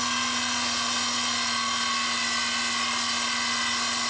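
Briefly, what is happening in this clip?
Variable-speed Hamilton Beach reversing motor driving a Levin 8mm jeweler's lathe by belt, running with a steady high whine.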